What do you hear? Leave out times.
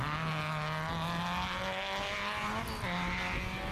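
Rally car engine pulling hard through the gears.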